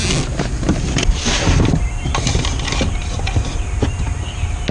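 Scattered light knocks, clicks and rustling from clear plastic vacuum hose being handled and fed through the firewall under a car's dashboard, with one sharper knock near the end.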